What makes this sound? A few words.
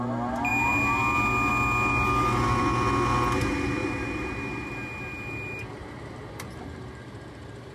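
furnace inducer motor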